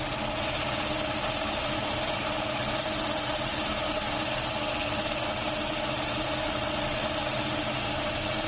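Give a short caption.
Mobile Dimension portable sawmill running steadily while its circular saw cuts along a squared log, an even engine drone with a constant high whine over it.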